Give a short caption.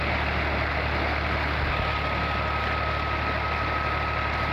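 Ghazi tractor's diesel engine running at a steady speed, driving a tubewell pump through its shaft, with water gushing steadily from the pump's outlet pipe and splashing into a concrete tank.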